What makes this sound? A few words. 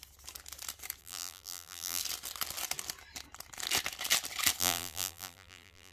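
card pack wrapper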